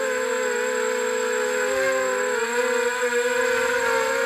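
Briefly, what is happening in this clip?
Electric motors and propellers of an FPV drone whining steadily in flight, heard through its onboard camera, the pitch wavering up and down a little.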